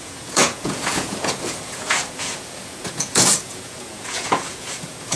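Cardboard product box being handled and shifted: a scatter of light knocks, scrapes and rustles, sharpest about two-thirds of half a second in and again about three seconds in.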